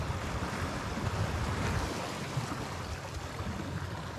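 Sea waves washing and surging against the shore in a steady rush, with wind rumbling on the microphone.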